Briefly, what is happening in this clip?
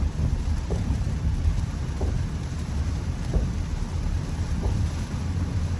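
Heavy rain on a moving car with a steady low rumble of tyres on a wet road.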